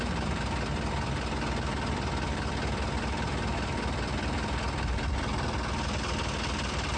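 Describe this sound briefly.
Flatbed tow truck's engine idling steadily, a low even rumble.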